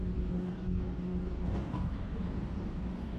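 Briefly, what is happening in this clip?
Frozen-food vending machine humming steadily while its dispensing mechanism moves the selected curry to the pickup hatch.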